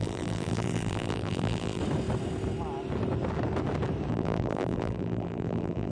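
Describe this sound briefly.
Motorcycle engine running steadily at cruising speed, heard from the moving bike, with wind rushing over the microphone.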